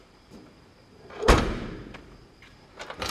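Trunk lid of a 1969 Plymouth Barracuda fastback slammed shut, a single loud thud about halfway through with a short ring after it. A few light clicks and knocks come before and after.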